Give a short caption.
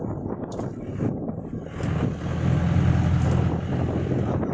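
A Mahindra Major jeep's 2.5-litre four-cylinder diesel engine pulling the jeep along a road, heard from inside the cabin with road and wind noise.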